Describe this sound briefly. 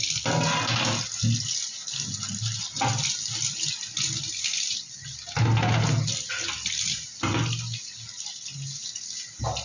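Kitchen tap running in a steady stream into a stainless steel sink while silver trays are rinsed and scrubbed under it, with occasional knocks.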